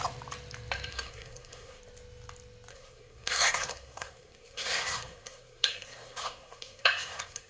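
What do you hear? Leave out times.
Steel spoon stirring a thick curry in an earthenware pot, with irregular clinks and scrapes against the clay sides and rim.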